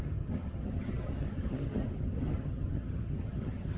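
Steady low rumble of an electric passenger train in motion, heard from inside the coach: running noise of wheels on track.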